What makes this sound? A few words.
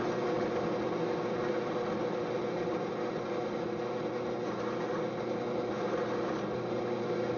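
drill press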